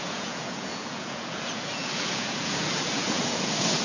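Steady wash of ocean surf and wind, growing slightly louder.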